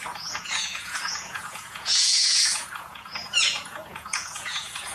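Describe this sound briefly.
A young macaque eating a ripe mango.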